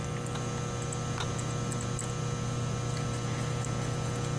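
Steady low hum with a few faint, short clicks as small metal and plastic clutch master cylinder parts are handled.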